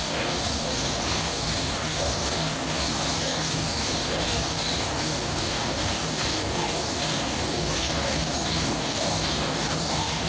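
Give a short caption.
Hand-milking a water buffalo: streams of milk squirting into an aluminium bucket, going on steadily.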